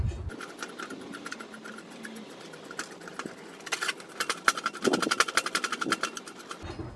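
M24 high-tensile threaded steel bar being screwed by hand through the nut welded onto a steel box-section strongback: a fast run of metallic clicks and rattles from the threads and bar, busiest in the second half.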